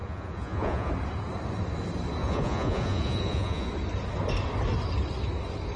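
Hiroshima Electric Railway Green Mover low-floor tram passing close by, rumbling on street track. Its wheels knock over the rail joints once about half a second in, then in two close pairs near the middle and toward the end, with a thin high whine.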